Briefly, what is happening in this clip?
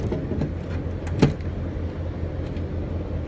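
Metal latch and cover of an outdoor LED display cabinet being worked by hand.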